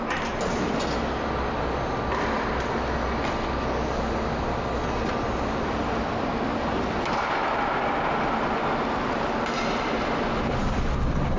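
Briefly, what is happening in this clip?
Steady outdoor background noise.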